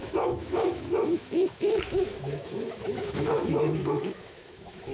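Domestic pigeons cooing, a run of short, low notes repeated several times a second that fades out near the end.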